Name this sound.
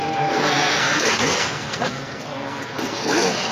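motorcycle engine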